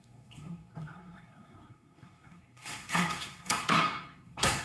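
Knife chopping celery stalks on a cutting board: a few faint handling sounds, then four sharp chops in the second half.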